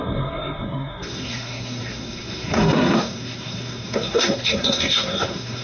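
A cat pawing toilet paper off a wall-mounted roll: a thump about two and a half seconds in, then bursts of scratchy paper rustling and clicking as the roll is batted.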